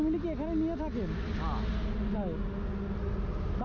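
A person talking in short phrases over a steady low rumble of road traffic, with a constant engine hum underneath.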